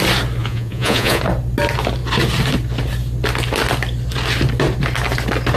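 Wrapped gift packages crinkling and rustling as they are rummaged through by hand, in irregular crackles throughout, over a low steady hum.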